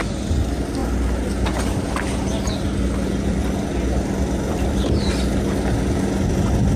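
A steady engine hum from idling vehicles over a low rumble, with a few short sharp clacks; the loudest clack comes about four and a half seconds in.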